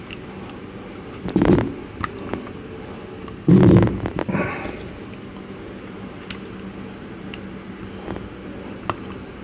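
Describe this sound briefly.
Hard plastic parts clicking and scraping as a plastic indicator cover is handled and fitted onto a limit-switch sensor box.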